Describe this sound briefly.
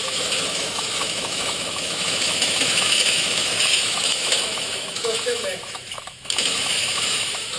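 Indistinct voices in a steady, noisy din with many scattered small clicks.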